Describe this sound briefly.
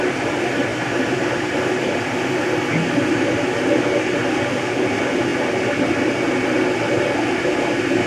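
MakerBot Replicator 2 3D printer running a print: a steady mechanical whir from its cooling fans and the stepper motors driving the print head, with a few faint high tones.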